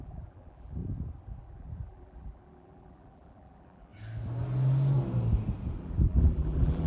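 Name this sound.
vehicle engine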